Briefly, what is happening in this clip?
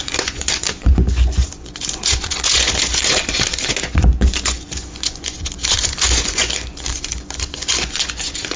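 Foil trading-card pack wrappers being torn open and crinkled by hand, in irregular crackling bursts of tearing and rustling.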